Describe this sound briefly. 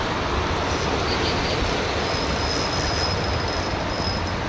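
Steady rushing noise of water below a hydroelectric dam, even and unbroken.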